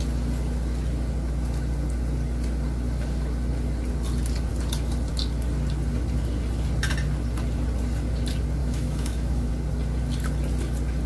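People chewing food close to the microphone, with scattered small clicks of a spoon and utensils, over a steady low hum.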